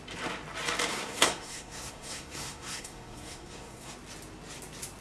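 Flat bristle pastry brush rubbing back and forth over rolled croissant dough, wetting it with water: soft repeated brushing strokes that grow fainter toward the end, one sharper stroke about one and a half seconds in.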